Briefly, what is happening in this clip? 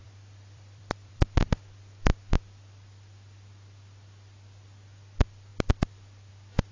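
Computer mouse button clicks, sharp and separate, in two bursts.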